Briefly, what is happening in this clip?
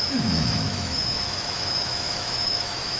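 Steady high-pitched trilling of crickets.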